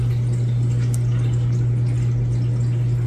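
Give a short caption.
A steady low hum.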